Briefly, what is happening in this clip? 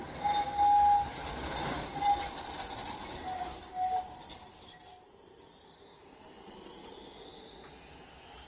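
Tram wheels squealing loudly on curved street track, in several shrill bursts with clicking, as the tram rounds a junction.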